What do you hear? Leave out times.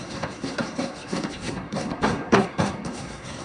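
Hand wire brush scrubbed quickly back and forth over a welded aluminium plate, in three runs of scratchy strokes with a few sharp knocks between them.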